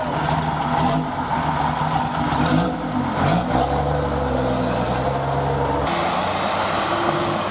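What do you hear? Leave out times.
Foden lorry's two-stroke diesel engine pulling away under load, its pitch rising and dropping several times as it is revved.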